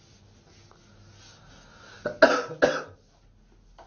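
A person coughing twice in quick succession, about two and a half seconds in.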